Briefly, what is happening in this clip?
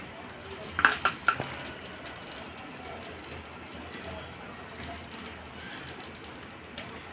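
Mostly quiet.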